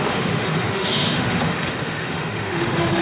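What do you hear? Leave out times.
Small fairground kiddie train running on its track.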